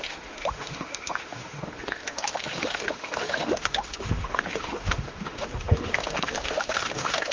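Water trickling from a small tiered fountain into a stone basin, with irregular splashes as a freshly dug tuber is rinsed and rubbed clean by hand.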